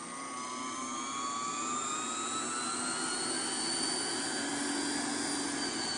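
Kimble variable-speed AC repulsion motor running, its whine rising in pitch as it speeds up, holding high, then starting to drop near the end as it slows.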